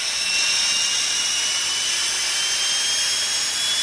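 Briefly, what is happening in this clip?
A 3D printed plastic gear train spinning at high speed.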